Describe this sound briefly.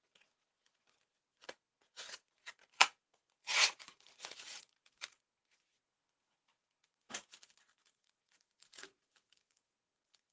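Plastic wrap being torn off a cardboard trading-card blaster box, its flaps opened and foil card packs handled: scattered tearing and crinkling with a few sharp snaps.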